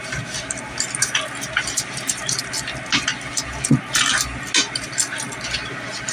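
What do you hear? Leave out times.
Hands working locs at a salon shampoo bowl: irregular small clicks and taps with an occasional faint clink.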